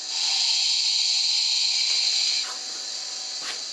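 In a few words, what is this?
model locomotive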